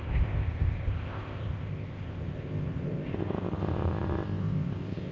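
Road traffic: vehicle engines running with a steady low rumble. About halfway through, one engine note rises in pitch as it speeds up.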